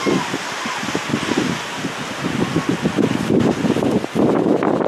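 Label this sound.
wind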